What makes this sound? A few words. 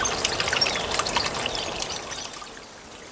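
water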